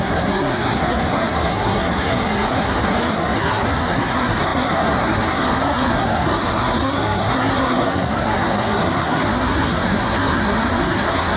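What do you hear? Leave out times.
Freight train of tank cars passing: a steady noise of steel wheels rolling on the rails.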